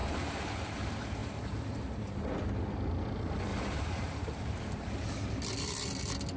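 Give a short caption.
Sportfishing boat's engine running with a steady low hum under wind and sea noise.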